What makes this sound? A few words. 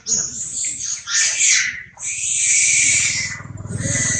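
monkey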